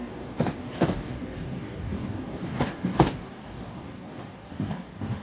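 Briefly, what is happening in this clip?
Class 319 electric multiple unit running slowly past at close range, its wheels clacking over rail joints and pointwork, often in pairs.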